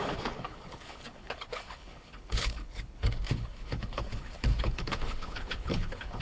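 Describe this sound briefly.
A plywood window panel being pushed and worked into a trailer's sliding-window frame: irregular knocks and bumps of wood against the frame.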